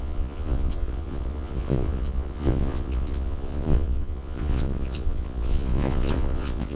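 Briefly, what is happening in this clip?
An off-road vehicle's engine running steadily at low speed while it wades through a deep water crossing, with water sloshing and splashing and scattered knocks.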